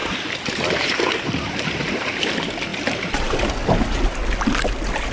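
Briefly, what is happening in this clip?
Lake water splashing and lapping beside a boat while a hooked bass is played to the side, with scattered small clicks and splashes.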